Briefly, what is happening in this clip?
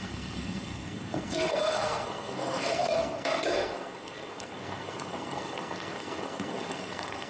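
Pot of rice in stock boiling with a steady bubbling hiss as the water cooks down into the rice.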